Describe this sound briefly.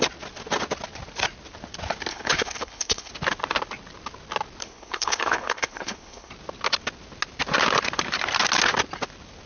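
Plastic action-figure packaging being handled and opened: irregular crinkles, clicks and rustling.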